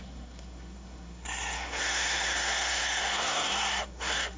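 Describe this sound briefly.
DeWalt cordless drill boring into a wooden rocker.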